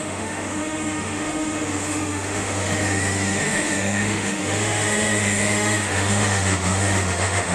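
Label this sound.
truck engine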